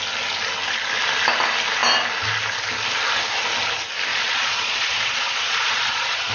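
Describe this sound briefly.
Chicken pieces and chopped tomatoes sizzling in hot oil in a karahi, stirred with a silicone spatula.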